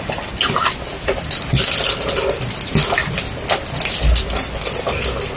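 Close-up eating sounds: fingers picking rice and meat off a shared spread and mouths chewing, heard as soft, irregular small clicks and crackles.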